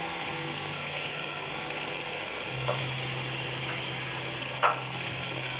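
Micro RC helicopter's small electric motors and rotors whirring steadily in a low hover, the hum dropping slightly in pitch about two and a half seconds in. It is flying on a nearly flat battery. Two short clicks, about two and a half and four and a half seconds in.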